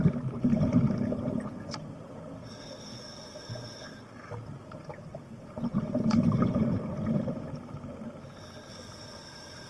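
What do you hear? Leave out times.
Scuba diver breathing through a regulator underwater: a hissing inhale.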